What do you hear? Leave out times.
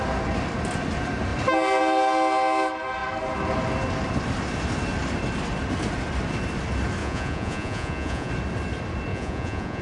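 Air horn of a lead EMD SD60M locomotive sounding five chord blasts, the first two short and the last three longer, over the steady rumble and clickety-clack of a rock train's hopper cars rolling past.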